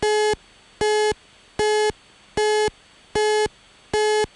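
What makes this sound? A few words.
gear warning horn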